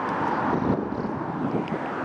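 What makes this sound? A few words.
traffic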